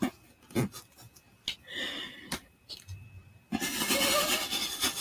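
A caller's long, rough burp heard over a phone line, starting near four seconds in, after a few faint clicks and a shorter rasp about two seconds in.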